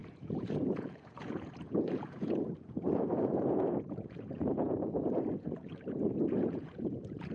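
Wind buffeting the microphone in uneven gusts, with sea water lapping against the hull of a sea kayak.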